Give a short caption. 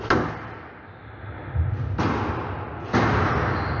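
Squash practice rally.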